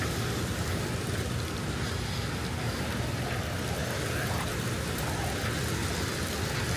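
Steady outdoor ambience of road traffic mixed with wind and surf, with no single sound standing out.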